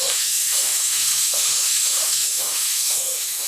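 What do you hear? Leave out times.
Chopped garlic sizzling in hot oil in a nonstick wok.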